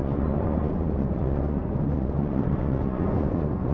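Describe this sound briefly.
A helicopter flying at a distance, its rotor sound steady with wind on the microphone.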